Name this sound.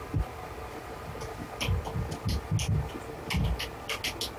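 handling noise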